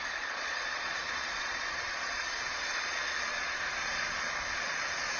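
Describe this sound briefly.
Ambulance helicopter's turbine running steadily, a continuous high whine over a rushing noise.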